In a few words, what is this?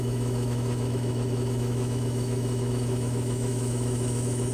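machine hum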